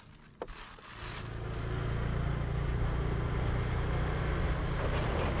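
Small underbone motorbike pulling away and riding along: after a few light clicks and a sharp knock about half a second in, the steady engine hum and wind noise build over the next second or so and then hold.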